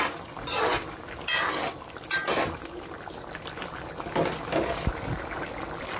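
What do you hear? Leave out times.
Pot of curry chicken stew with potatoes and carrots simmering, its thick sauce bubbling steadily.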